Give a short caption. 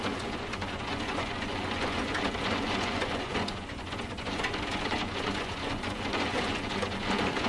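Soft, steady rain falling, an even wash of many small drop taps with no breaks.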